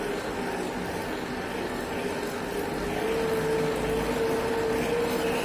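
Wattbike trainer's fan flywheel whirring steadily as it is pedalled, with a hum that rises slightly in pitch over the middle seconds and begins to drop away near the end.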